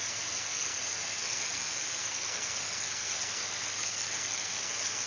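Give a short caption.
Heavy rain falling steadily, an even unbroken hiss.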